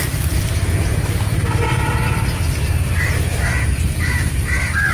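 Crows cawing: one longer call about two seconds in, then a run of short caws, over a low steady rumble.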